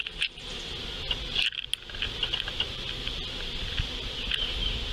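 Honeybees of a newly installed colony buzzing close at the hive entrance, a hum that swells and fades, broken by a few short crackles.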